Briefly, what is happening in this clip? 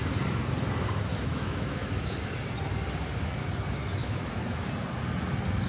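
Steady low rumble of city street traffic.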